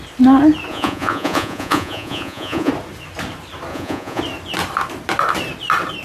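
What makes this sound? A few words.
chicken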